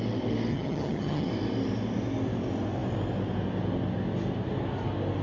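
Small-engine race cars running on the track, a steady, unbroken engine drone.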